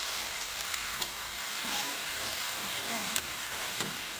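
Steady hiss of background noise, with a few short sharp clicks, the loudest about three and a half seconds in, and faint murmuring voices.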